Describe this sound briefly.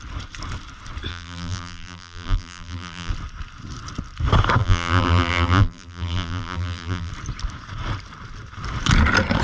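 Snowshoe footsteps crunching uphill through deep snow, with spruce branches brushing against clothing and the camera.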